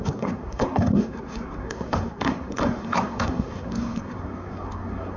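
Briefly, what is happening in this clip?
Pink glitter slime being stretched, pressed and kneaded by hand against a tabletop, giving an irregular run of sharp sticky crackles and pops.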